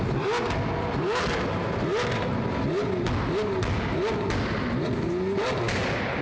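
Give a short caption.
Lamborghini Aventador SV's V12 through a Fi Exhaust, revved hard again and again in free rev.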